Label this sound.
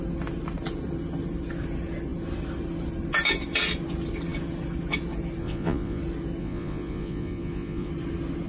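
fork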